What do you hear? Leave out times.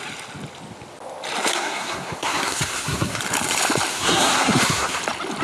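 Water splashing as an American alligator thrashes at the surface with a gar in its jaws.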